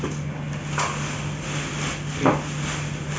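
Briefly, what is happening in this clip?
Plastic wrapping rustling and crinkling as it is pulled off a padded office-chair part, with a few sharper crackles, over a steady low hum.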